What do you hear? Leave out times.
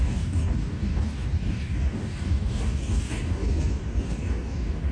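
Freight train of covered hoppers and tank cars rolling past close by: a steady low rumble of steel wheels on the rails, with a few faint clanks as the cars go by.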